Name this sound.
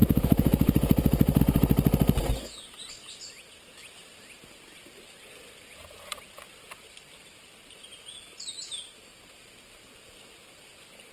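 dirt bike engine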